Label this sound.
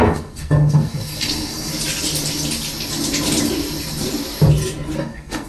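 water tap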